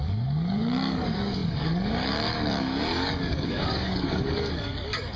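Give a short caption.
Red rock-crawling competition buggy's engine, first running steadily.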